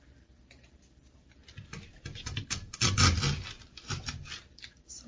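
Artificial flower picks and their plastic leaves being handled and pushed into a floral arrangement: a run of small rustles, scratches and clicks starting about halfway through, after a quiet start.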